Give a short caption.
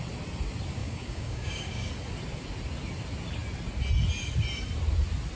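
Outdoor ambience.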